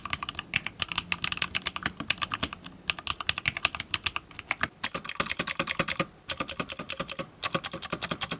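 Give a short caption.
Continuous rapid typing on an Anko Mini 60% mechanical keyboard in stock form, a dense clatter of keystrokes broken by short pauses.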